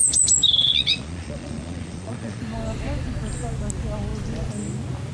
Plage de Mémard, Aix-les-Bains, France - Tout près
Couché sur le côté dans l'herbe pour abriter le ZoomH4npro du vent, un rouge-gorge chante tout près et vient se poser à 2mètres échange de regards, il n'est pas craintif, il rejoint son perchoir dans l'arbre et délivre une série de cliquetis. Passants sur le chemin proche, rumeurs de la ville au loin.